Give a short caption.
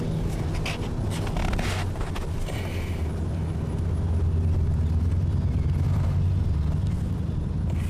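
Steady low rumble of a vehicle running, with scattered light clicks and knocks.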